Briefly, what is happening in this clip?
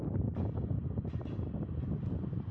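Freight trains passing close by: Lineas class 75000 diesel locomotives running and wagon wheels rolling on the rails.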